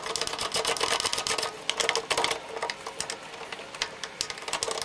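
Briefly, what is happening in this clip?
Socket ratchet clicking in several bursts of rapid clicks with short pauses between, as it is swung back and forth to run out a rear brake caliper carrier bolt that has already been broken loose.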